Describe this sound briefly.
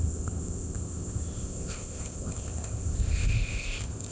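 Steady high-pitched insect chorus, cricket-like, running on without a break over a low background rumble.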